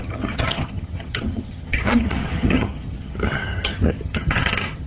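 Handling noise from a small whiteboard and a whiteboard marker being picked up and readied: scattered, irregular clicks and taps over a steady low hum.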